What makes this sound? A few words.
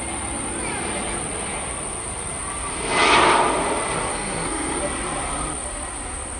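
jet airliner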